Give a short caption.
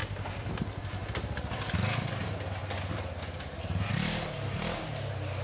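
900cc-class Polaris side-by-side's engine revving up and down under load as it claws up a steep dirt slope, its pitch rising and falling over and over.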